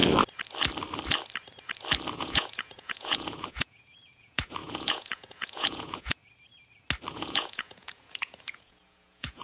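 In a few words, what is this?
chewing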